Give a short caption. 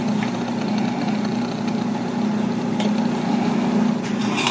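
A steady low machine hum.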